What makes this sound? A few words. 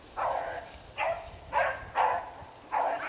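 beagle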